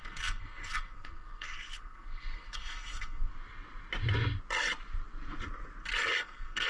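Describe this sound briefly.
Steel trowel scraping mortar on brickwork.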